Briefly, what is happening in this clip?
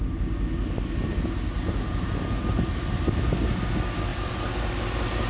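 A 350 TPI small-block V8 idling steadily.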